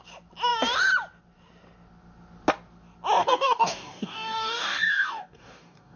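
Four-month-old baby laughing in four high-pitched bursts with short pauses between them. A single sharp click comes about two and a half seconds in.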